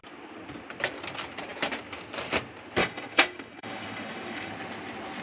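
Clicks and knocks of a toner cartridge being pushed into an HP laser printer and the printer's cover being shut, the two loudest knocks about three seconds in. Then, just before four seconds, the printer starts running steadily with a faint hum.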